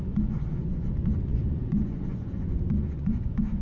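Stylus strokes and light taps on a writing tablet as a word is handwritten, a few short clicks spread through the strokes, over a steady low hum.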